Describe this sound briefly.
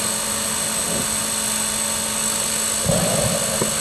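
Underwater sound: a steady hum.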